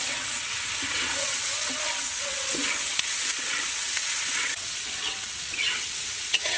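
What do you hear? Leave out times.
Oil sizzling steadily in a wok as sliced shallots, garlic, lemongrass and offal are stir-fried, with a metal spatula scraping and clicking against the wok now and then.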